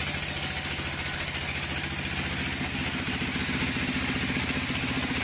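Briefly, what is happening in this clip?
Sawmill band saw and its drive running steadily with a constant low drone, while a teak slab is fed through the blade.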